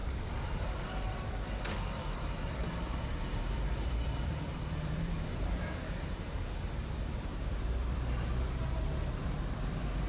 Cl., Medellín, La Candelaria, Medellín, Antioquia, Colombia - Entre las lomas y Palmas
Se escucha el flujo de vehículos en hora pico entre la Loma el Encierro y San Julián que se dirijen hacia la avenida Las Palmas.
Valle de Aburrá, Antioquia, Colombia, 12 September 2022, ~19:00